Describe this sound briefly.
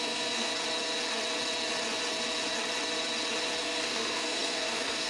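Mini lathe running steadily with a constant motor and gear whine while boring a brass cylinder.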